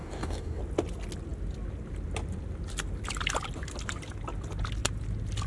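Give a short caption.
Muddy water trickling and sloshing into a mud-walled hole trap, with irregular splashes as fish thrash in the shallow water.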